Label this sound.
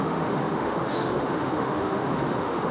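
bird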